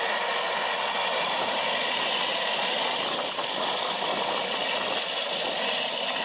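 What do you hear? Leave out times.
Gulfstream G200 business jet taxiing at low power, its twin Pratt & Whitney Canada PW306A turbofans giving a steady whine.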